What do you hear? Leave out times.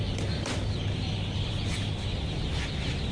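A large crowd of Indian Runner ducklings peeping together, a dense continuous chorus of high cheeps. A few sharp knocks cut through it.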